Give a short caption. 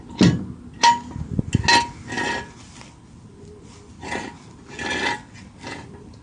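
Steel axle stands being set and adjusted under a raised van beside a trolley jack: a run of sharp metal clinks and knocks, many with a short ringing note, some in quick clusters.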